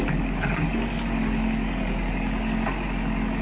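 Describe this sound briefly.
Diesel engines of a backhoe loader and a Swaraj 744 XT tractor running steadily while the backhoe digs, with a few sharp knocks.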